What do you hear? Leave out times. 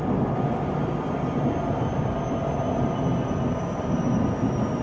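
Toyo IGBT-VVVF inverter and traction motors of a JR West 227 series 500 train whining over wheel and rail noise, the tones falling slowly in pitch as the train brakes for a station stop.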